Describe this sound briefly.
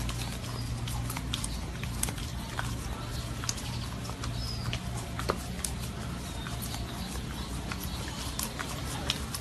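German Shepherd puppy licking and smacking at soft food on a plastic spoon: faint, irregular wet clicks of tongue and lips.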